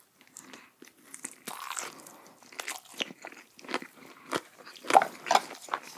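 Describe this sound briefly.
Close-miked eating: a person biting and chewing crunchy food, in dense, irregular crunches with short pauses between mouthfuls.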